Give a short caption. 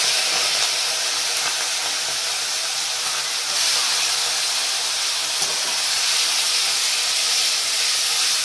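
Prawns dropped into hot oil in a wok, sizzling at once.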